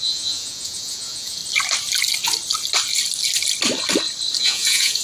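Hands splashing and squelching in shallow muddy water, a run of small splashes and drips beginning about two seconds in, loudest around four seconds. A steady chirr of insects sits behind it.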